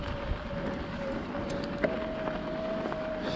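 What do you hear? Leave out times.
Mountain bike riding down a trail: wind rushing on the microphone and rattling over the ground, with a few sharp knocks from bumps.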